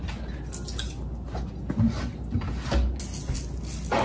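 Seasoning shaken out of spice shaker bottles: faint, scattered taps and rattles, with a sharper knock about four seconds in.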